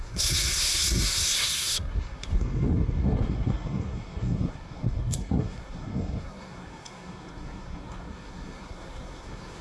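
An aerosol cleaner is sprayed in one burst of about a second and a half into a small engine's carburetor float bowl, to wash out varnish left by old fuel. After it come rustling and light knocks as the carburetor and a screwdriver are handled.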